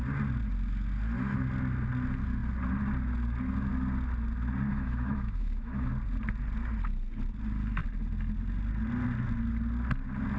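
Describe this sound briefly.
Kawasaki SXR800 stand-up jet ski's two-stroke twin engine running under throttle, heard from on board, its pitch rising and falling as the rider opens and eases the throttle.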